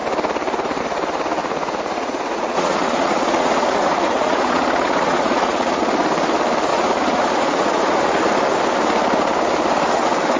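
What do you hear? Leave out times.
UH-60 Black Hawk helicopter running, its twin turboshaft engines and rotor blades making a loud, steady chop.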